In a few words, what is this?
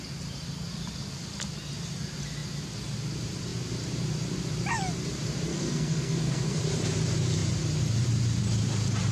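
animal squeals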